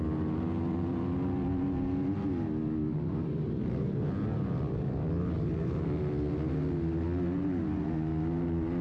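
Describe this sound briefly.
Small single-cylinder four-stroke pit bike engine at full race throttle, its pitch climbing and dropping again and again as it revs out and shifts up through the gears, with other pit bikes running close by.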